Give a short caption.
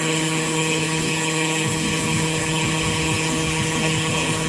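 Xion rotary pen tattoo machine running steadily with a constant electric hum while the needle lines the skin.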